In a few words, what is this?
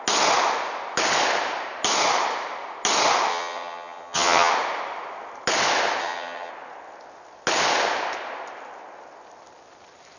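gunshot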